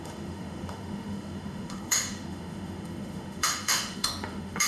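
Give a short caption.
A metal spoon clinking and scraping against food containers while spooning out basil paste.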